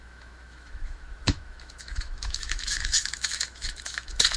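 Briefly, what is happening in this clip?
A trading card pack's wrapper crinkling and crackling as it is torn open and handled.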